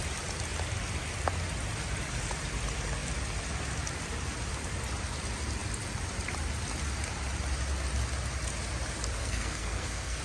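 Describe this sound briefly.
Steady spring rain, an even hiss with a low rumble underneath and a few sharp single drop ticks.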